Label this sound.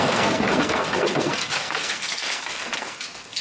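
elk hooves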